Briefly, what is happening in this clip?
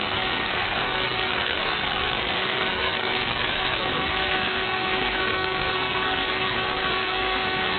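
Steady electrical hiss with a constant buzzing hum made of several fixed tones, never changing in pitch or level: the noise on the audio channel of an analog FPV video link, with no flight sound coming through.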